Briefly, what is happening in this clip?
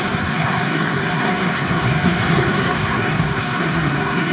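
Farm machinery at a maize silage harvest running steadily, a constant high whine over the engine noise.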